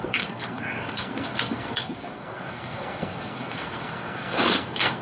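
A few light clicks and taps as a drinking glass is handled, then two short breathy sounds near the end as he sips from it, over a steady faint room hiss.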